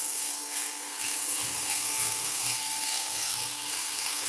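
Chopped onion, garlic and mushrooms sautéing in oil in a nonstick pan as they are stirred: a steady sizzling hiss with a faint steady tone underneath.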